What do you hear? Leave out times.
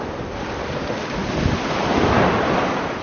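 Small Black Sea waves breaking and washing up onto a sandy beach.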